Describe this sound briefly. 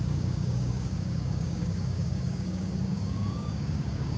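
Steady low engine-like rumble, the loudest sound, with a continuous high-pitched drone above it and a few short rising chirps scattered through.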